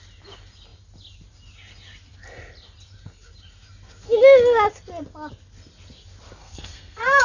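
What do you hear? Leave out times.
A few short, high-pitched wordless calls from children's voices.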